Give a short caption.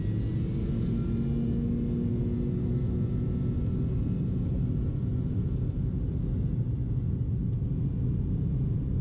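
Cabin noise of an MD-88 taxiing: a steady low rumble from its tail-mounted Pratt & Whitney JT8D turbofans and the airframe rolling over the pavement, heard from a seat over the wing.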